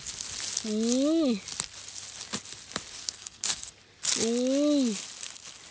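Dry fallen leaves and moss crackling and rustling under a gloved hand as a bolete mushroom is picked from the ground, with a few sharp snaps about two to three and a half seconds in.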